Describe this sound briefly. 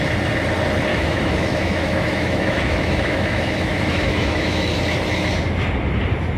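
Steady drone of ship machinery.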